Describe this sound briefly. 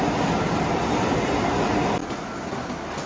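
Machine-shop cutting noise: a gear-cutting machine's pinion-type cutter working the teeth of a steel helical gear under flowing cutting oil, a loud steady churning grind.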